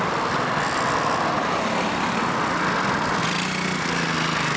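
125cc pit bike's single-cylinder four-stroke engine running steadily as the bike is ridden, breathing through a makeshift bodged exhaust.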